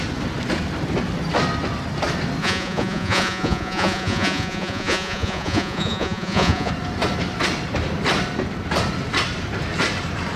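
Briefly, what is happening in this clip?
Bogie oil tank wagons of a freight train rolling slowly past, their wheels clicking steadily over the rail joints, with short, scattered high wheel squeals.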